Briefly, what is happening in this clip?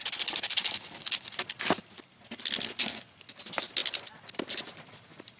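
Hand screwdriver undoing the screws of the aluminium gear housing on a Doliz BA730 angle grinder: about five bursts of rapid clicking.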